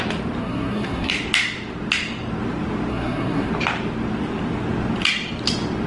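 Snow crab leg shells being cracked and picked at, about nine sharp, irregularly spaced snaps and clicks, over a steady low room hum.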